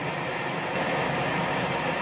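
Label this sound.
lathe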